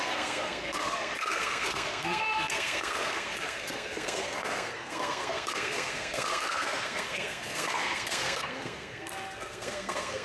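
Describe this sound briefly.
Pickleball rallies: repeated sharp pops of paddles striking a plastic ball, with the ball bouncing on the hard court, inside a large indoor court hall. Players' voices and chatter run underneath.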